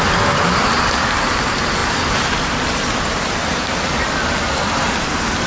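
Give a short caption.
Street traffic noise: a steady rumble of cars passing on a city road.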